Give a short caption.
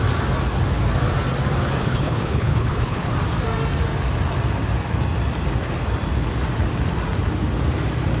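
Busy street ambience dominated by motorbike and car traffic: a steady low engine rumble under a constant hiss.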